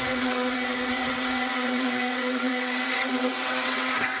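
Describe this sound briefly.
Corded electric palm sander running steadily with a constant motor hum as its pad scrubs across the hood of a 15 hp Johnson outboard.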